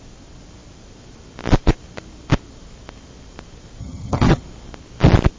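Steady hiss of an analog FPV video link's audio, broken by loud, sharp bursts of static about one and a half, two and a half, four and a half and five and a half seconds in.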